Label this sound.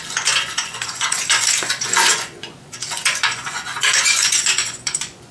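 coil packs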